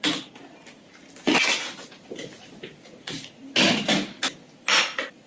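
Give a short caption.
Handling noise from unpacking and setting up a Canon EOS 6D Mark II camera.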